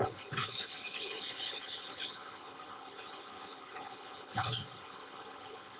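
Mustard oil and fried spices sizzling in a frying pan as cut onion flower stalks and eggplant are tipped in from a bowl. There are a few short knocks, the loudest a little under five seconds in.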